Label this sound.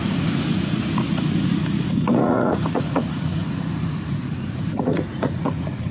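vehicle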